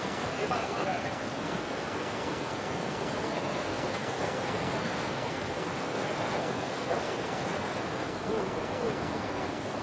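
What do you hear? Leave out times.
River rapids rushing over rocks: a steady, dense roar of white water.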